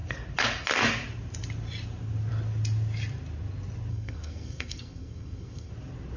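Handling noise from a plastic water-pump pressure switch: two sharp clacks about half a second in, the second the louder, then a few faint taps and clicks.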